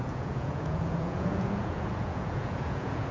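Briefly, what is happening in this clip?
Las Vegas Monorail train approaching along its elevated guideway.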